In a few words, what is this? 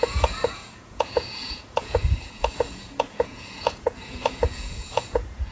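television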